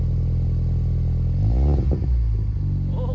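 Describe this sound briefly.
2021 Ford Bronco engine idling through a newly fitted MBRP stainless cat-back exhaust, heard at the tailpipe.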